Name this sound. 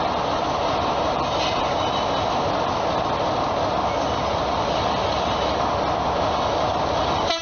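diesel locomotive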